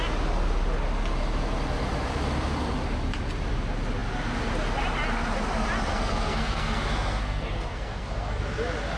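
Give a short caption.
Large coach buses driving past close by on the road, a heavy low engine and tyre rumble that is loudest as the first one goes by, with people's voices in the background.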